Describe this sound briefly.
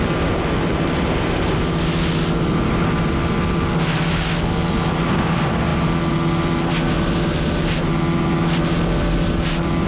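Honda CG125 single-cylinder four-stroke motorcycle engine running hard at a steady high pitch during a drag run, with wind gusting on the microphone now and then.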